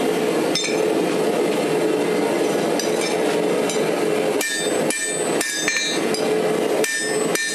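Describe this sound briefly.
Hand hammer striking a slot punch held on steel bar stock on an anvil, cutting slots for dagger guards: a long series of sharp metal-on-metal blows at an uneven pace, with brief ringing. A loud, steady rushing noise runs under the blows.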